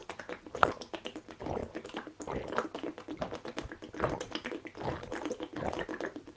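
A person gulping a drink straight from a large plastic bottle tipped up to the mouth: a run of swallows, about one or two a second, with the liquid glugging in the bottle.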